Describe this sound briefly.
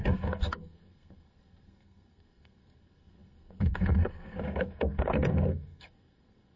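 Traxxas Slash RC truck driving in short bursts, heard through a camera mounted on it: its tyres and drivetrain rumble and rattle over asphalt. There are four bursts.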